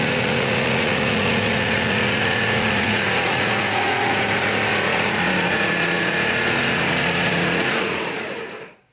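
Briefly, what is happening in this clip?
Corded oscillating multi-tool running steadily with its blade working across a plywood sheet, a buzzing motor whine whose pitch wavers a little.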